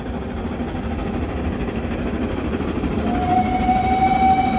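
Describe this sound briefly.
Steam whistle of a narrow-gauge steam locomotive.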